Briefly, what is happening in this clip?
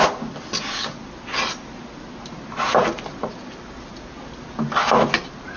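Kitchen knife cutting fresh cucumbers on a wooden cutting board.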